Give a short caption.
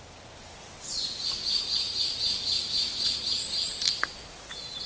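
A bird calling outdoors.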